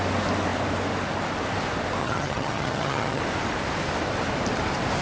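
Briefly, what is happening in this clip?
Steady rushing of water and wind on the river.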